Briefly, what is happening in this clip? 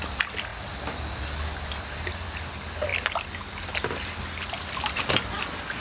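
A hooked crucian carp splashing and thrashing at the pond surface as it is played on the rod and scooped into a landing net, heard as short splashes and clicks. Under it runs a steady low rumble.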